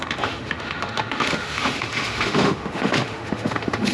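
Irregular light clicks, knocks and rattles of hands working on the BMW N54 engine's rear diverter valve and the parts around it, twisting and feeling for its release.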